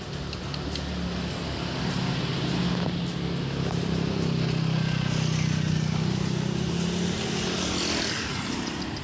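A motor vehicle's engine passing by, growing louder to a peak about halfway through and then fading away.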